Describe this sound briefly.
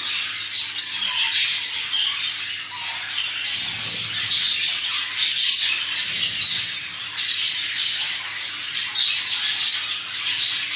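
A group of budgerigars chattering, warbling and squawking without pause, many short quick calls overlapping. This is the lively chatter of budgies in breeding condition, the kind played to stir other budgies to breed.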